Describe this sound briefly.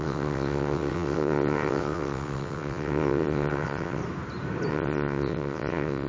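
Outdoor field ambience with faint high chirps.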